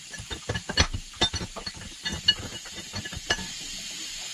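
Irregular light metal clicks and clinks of hand tools and fittings being worked on a tractor engine, some sharper than others, stopping after about three and a half seconds and leaving a faint steady hiss.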